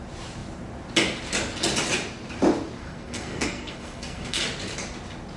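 Crossover Symmetry resistance bands being handled at the wall anchor: their handles and clips click and clatter in a quick run of sharp knocks and rattles, the loudest about a second and a half and two and a half seconds in, as the bands are moved to the lower anchor point.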